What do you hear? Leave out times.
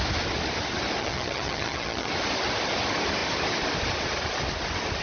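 Steady rush of a waterfall about 50 m high plunging into its pool.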